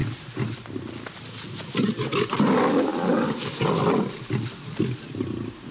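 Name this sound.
lion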